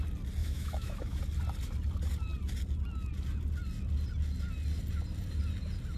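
Waterfowl calling: many short sliding calls, a few a second, over a steady low rumble.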